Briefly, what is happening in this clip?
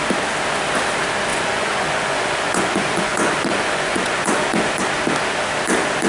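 A fingertip tapping and clicking on the sole and carbon-fibre shank plate of an Air Jordan 12 sneaker.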